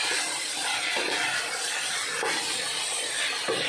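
Vegetables sizzling with a steady hiss in a stainless steel pot as they are stir-fried with a wooden spatula, with a few light knocks of the spatula against the pot.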